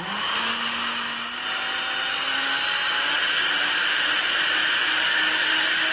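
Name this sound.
ducted fan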